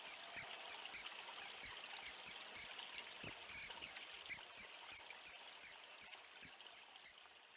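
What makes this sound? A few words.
chirping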